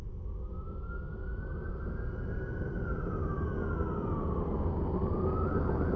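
A siren wailing slowly up and down, one long rise, fall and rise again, over a louder low, steady rumble like city traffic.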